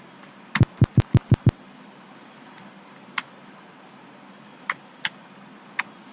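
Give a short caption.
Computer keyboard keystrokes.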